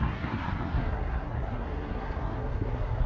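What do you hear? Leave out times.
Wind buffeting the microphone while riding a bike, with road traffic around.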